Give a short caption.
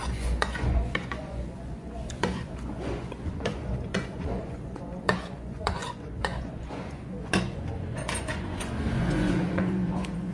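Metal spoon clinking and scraping against a ceramic plate while scooping up sauce and vegetables, with a dozen or so sharp clinks at uneven intervals.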